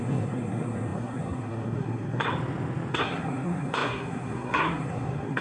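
Five evenly spaced hammer blows, a little under a second apart, starting about two seconds in, over a steady low rumble.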